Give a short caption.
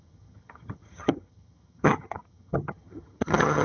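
Hand-tool and metal-part noises from work on a Honda CR-V's rear strut: sharp clicks and knocks, stretches of scraping and rattling, and a couple of short falling squeals.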